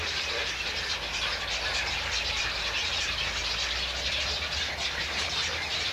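A wading-bird nesting colony: a continuous din of many birds calling and chattering at once, over a steady low rumble.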